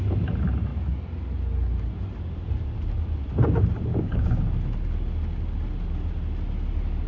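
Car windscreen wipers sweeping on an intermittent setting, three swishes about four seconds apart, over the steady low hum of the idling engine and rain on the glass.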